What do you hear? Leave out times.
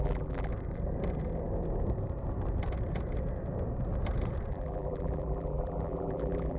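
Yamaha XMAX scooter's single-cylinder engine running at a steady cruising pace, with tyre and road noise and a scattering of short clicks.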